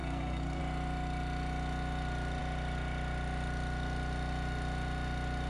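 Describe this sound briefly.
Log splitter's gas engine running steadily, with a steady high whine over the engine note.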